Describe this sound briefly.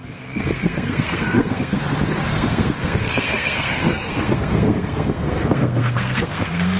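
Bentley Continental GTC's W12 engine revving up and falling back again and again as the all-wheel-drive car spins and slides through snow on winter tyres, over a steady rush of tyres and snow.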